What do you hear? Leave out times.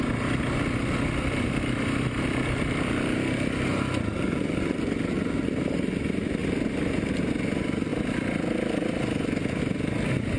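KTM 690 SMC's single-cylinder engine running at low trail speed, with the bike rattling and scraping over rocky ground.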